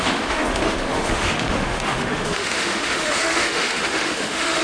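Reindeer-drawn sled moving slowly over packed snow: a steady hiss of the runners with small crunches and clicks.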